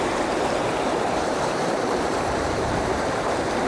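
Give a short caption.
Steady rushing of a shallow river running over rocks and riffles, an even wash of water noise with an uneven low rumble beneath it.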